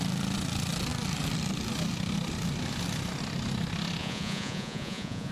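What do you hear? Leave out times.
Several Briggs & Stratton LO206 single-cylinder four-stroke kart engines running together under racing load, blending into one steady drone.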